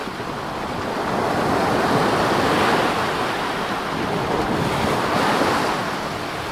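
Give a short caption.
Sea waves washing onto the shore.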